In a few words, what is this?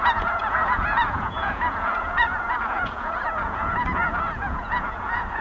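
goose flock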